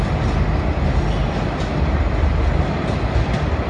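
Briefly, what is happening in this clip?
Steady low rumble of a diesel-hauled passenger train running away over the station tracks and points.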